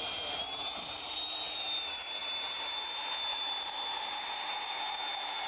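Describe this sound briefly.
Power drill running under load, boring a 1 3/8-inch self-feeding wood bit on an extension through a wooden house sill: a loud, steady motor whine over the noise of the bit cutting wood.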